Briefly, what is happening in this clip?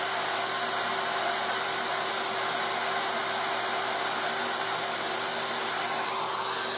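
Router spindle of a small CNC mill running steadily at high speed, its fine bit milling a clear plastic block.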